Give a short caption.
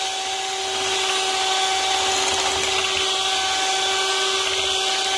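Handheld electric mixer running steadily, its wire beaters whipping cream in a glass bowl.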